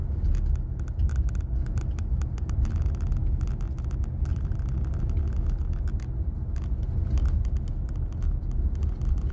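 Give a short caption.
Car driving at road speed, heard from inside the cabin: a steady low rumble of road and engine noise, with scattered light clicks and rattles throughout.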